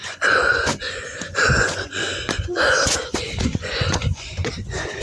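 A person panting, out of breath after running, with a breathy gasp about once a second, mixed with footsteps and small knocks.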